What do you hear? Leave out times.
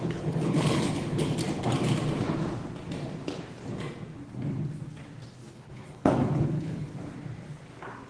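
Stage noises during a dark scene change.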